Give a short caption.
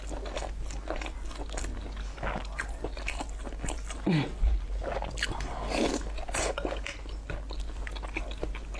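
A person eating braised pork belly and sauce-soaked rice, picked up close on a clip-on microphone: chewing and biting as a steady run of small clicks, some louder, over a low hum.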